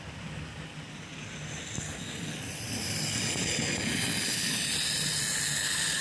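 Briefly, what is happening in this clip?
Model steam locomotives running around a model railway layout, with a steady low hum throughout.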